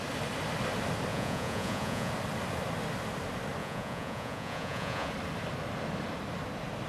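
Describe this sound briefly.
Small sea waves breaking and washing over rocks onto a sand and pebble beach, a steady surf wash with a few louder breaks.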